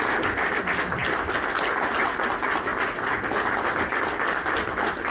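Congregation applauding: many hands clapping in a steady, dense patter.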